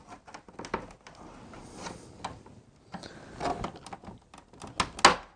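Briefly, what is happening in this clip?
Screwdriver prying at the plastic back cover of a Hitachi LCD TV: scattered plastic clicks and scrapes.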